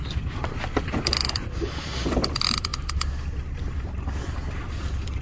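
Fishing reel's ratchet clicking in short bursts, about a second and a half and two and a half to three seconds in, over a steady low rumble; a porbeagle shark is on the line.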